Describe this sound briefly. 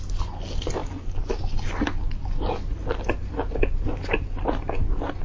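Crispy fried chicken being bitten and chewed close to a clip-on microphone: many crackly crunches in quick succession with wet chewing between them. A faint steady low hum runs underneath.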